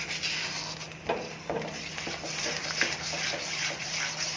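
Silicone spatula stirring a thick gram-flour, ghee and sugar-syrup Mysore pak batter round a nonstick pan over low heat: a faint, continuous soft scraping with a few small ticks.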